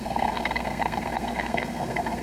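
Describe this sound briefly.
Steady mechanical hum with a constant low tone and scattered faint ticks.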